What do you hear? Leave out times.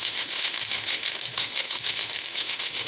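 A foil sachet of sinigang soup mix is shaken and tapped over a pot.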